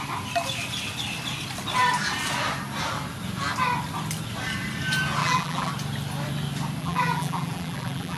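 Chickens clucking in short repeated calls, about one every second or two, over a low steady hum.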